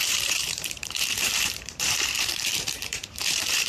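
Clear plastic bags holding gold ball cake toppers crinkling as they are handled, in irregular bursts with brief pauses between.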